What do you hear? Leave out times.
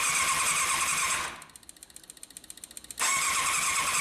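Electric starter cranking a four-cylinder motorcycle engine in three long bursts with short breaks between them, the engine not catching. A fast, light ticking is heard in the first break.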